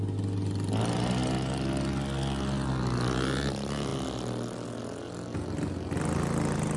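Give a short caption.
Small mini bike engines running and revving, the pitch rising and falling as the bikes ride off.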